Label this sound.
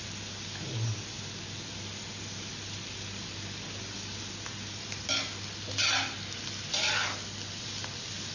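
stir-frying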